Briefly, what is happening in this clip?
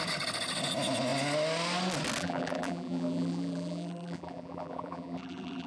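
VW Polo GTI R5 rally cars' turbocharged 1.6-litre four-cylinder engines accelerating hard. The pitch climbs and drops back at each quick upshift, across several separate passes.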